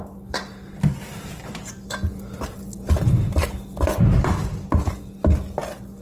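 Metal spoon stirring and scraping thick icing in a stainless steel mixing bowl, with irregular clinks and knocks of the spoon against the bowl. There are heavier thuds about two and a half to four and a half seconds in.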